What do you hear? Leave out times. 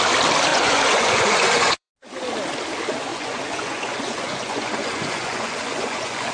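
Shallow mountain stream running over rocks, a steady rushing and splashing of water.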